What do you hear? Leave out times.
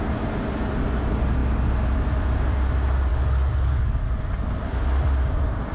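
A car driving, with steady road and engine rumble.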